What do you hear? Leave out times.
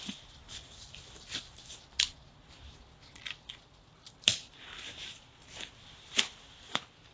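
Irregular sharp crunches, snaps and rustles: footsteps in crusty snow and nylon hammock fabric and straps being pulled and handled as the hammock is hung between two trees.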